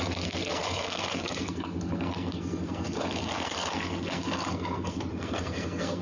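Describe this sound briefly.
Plastic bale wrapping crinkling and rustling as the bales are handled, in several bursts.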